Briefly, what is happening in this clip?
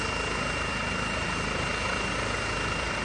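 Air ambulance helicopter running on its helipad before lift-off: rotor and engine noise at a steady pitch, with a thin high whine held over it.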